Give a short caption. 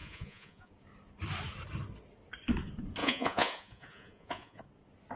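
Handling noises on a workbench: rustling and scraping with several sharp clicks and knocks, as a plastic steam iron and its cord are put down.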